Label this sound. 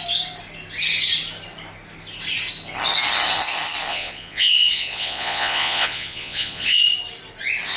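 parrot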